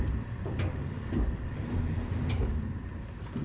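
The GI-1 tactical off-road vehicle's engine running under load as it climbs over rough dirt ground. Two sharp knocks come about half a second in and again about two and a half seconds in.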